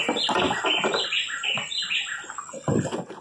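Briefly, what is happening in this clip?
Birds calling: a fast chattering run of repeated notes.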